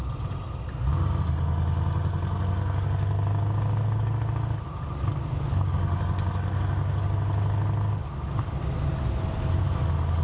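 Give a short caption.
Scania R500 truck's V8 diesel engine under way with an open, unsilenced exhaust, heard from inside the cab. The deep engine note dips briefly and shifts pitch in steps a few times.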